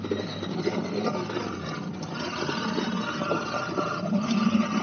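Husqvarna Norden 901's parallel-twin engine running at low speed on a dirt track. It gets a little louder toward the end.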